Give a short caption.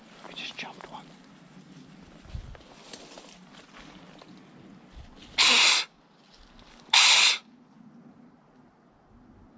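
Crunching and rustling of someone moving through snowy brush, with scattered low thumps.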